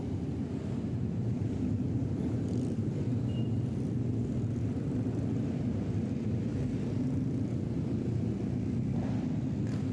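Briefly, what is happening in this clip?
Many motorcycle engines idling together in a packed group of bikes, a steady low rumble.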